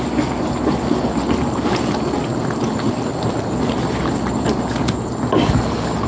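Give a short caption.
Low, steady hiss of a gas burner under a wok of curry simmering.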